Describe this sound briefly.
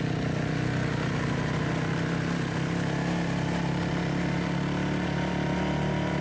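Quad ATV engine running steadily under way, heard from on board the machine, its note holding fairly even with only small rises and dips in speed.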